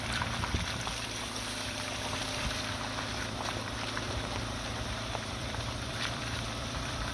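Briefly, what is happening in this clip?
1991 Suzuki Sidekick driving slowly over a rough gravel and dirt track. Its engine hums steadily under the crunch and crackle of tyres rolling over stones and gravel.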